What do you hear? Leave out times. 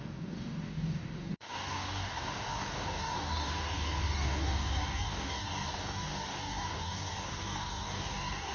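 A 1 hp electric water pump motor running steadily, giving a constant hum.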